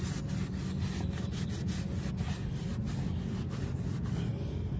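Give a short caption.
Cloth rubbing over a steel truck wheel in many short, irregular wiping strokes, over a steady low rumble.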